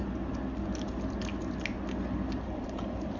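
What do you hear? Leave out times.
Small dog chewing a treat: a run of faint, crisp crunching clicks.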